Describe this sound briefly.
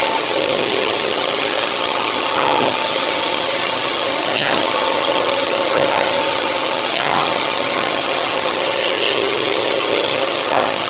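Portable band sawmill running with a steady, even hum.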